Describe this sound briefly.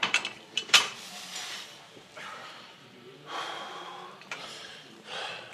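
Scattered metallic clanks and clinks of gym equipment.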